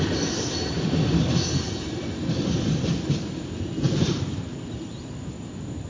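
Freight train of open-top hopper cars rolling away from the crossing: wheels squealing and clattering over the rails, fading steadily as the train moves off.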